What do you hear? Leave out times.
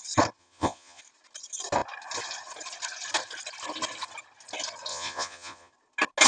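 Dishes being scrubbed by hand in a stainless steel sink: spells of scouring strokes on steel pots, with short pauses between them, broken by sharp clanks and clinks of metal dishes being handled.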